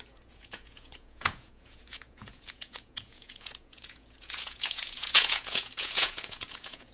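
Foil trading-card pack wrappers and plastic crinkling in the hands as a pack is torn open, with scattered crackles that grow into a dense burst of crinkling about four and a half seconds in.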